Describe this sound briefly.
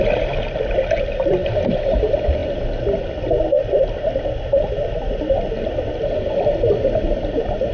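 Underwater sound picked up by a submerged camera: a continuous muffled water noise with a fine crackle.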